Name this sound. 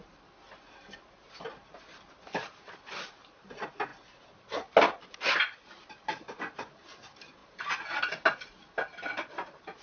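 barrel staves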